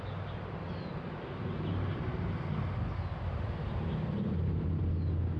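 Steady low rumble of traffic crossing the elevated highway overhead, swelling louder about one and a half seconds in and again past the middle.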